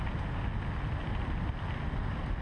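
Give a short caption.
Wind rushing over the microphone of a camera on a moving bicycle: a loud, steady, deep rumble, with the tyres rolling on the path beneath and a few faint clicks.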